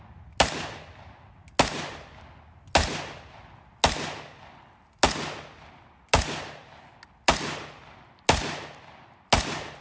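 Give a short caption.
A Century Arms Draco AK-pattern pistol in 7.62×39mm fired semi-automatically.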